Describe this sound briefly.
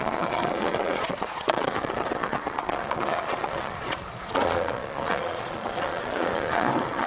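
Skateboard wheels rolling loudly over rough concrete.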